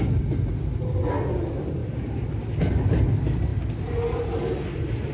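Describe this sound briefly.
Double-stack intermodal container train's loaded well cars rolling past close by: a steady low rumble of steel wheels on the rails, broken by irregular clicks and clanks from the wheels and cars.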